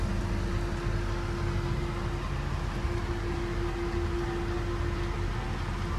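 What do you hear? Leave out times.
Steady low rumble with a constant hum, the background noise inside a stationary car's cabin.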